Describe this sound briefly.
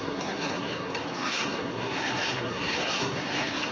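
Brass sev press being handled and assembled.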